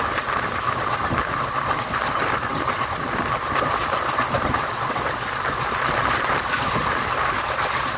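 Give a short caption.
ICF passenger coaches running at speed on the track, a steady rolling rumble of wheels on rail with the clickety-clack of the rail joints.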